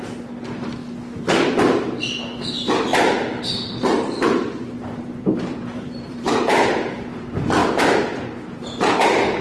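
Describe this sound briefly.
Squash rally.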